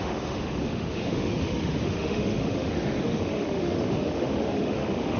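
Wind buffeting the microphone in a steady low rumble, over the hiss of surf washing around the feet.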